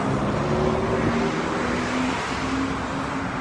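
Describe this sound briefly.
A car driving past through a street intersection, its engine and tyre noise slowly fading as it moves away.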